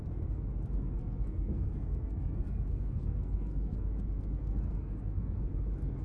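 Car being driven, heard from inside the cabin: a steady low rumble of road and engine noise.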